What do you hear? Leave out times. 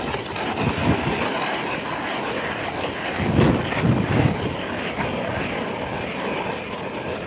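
Hand-cranked ice auger boring through thick ice.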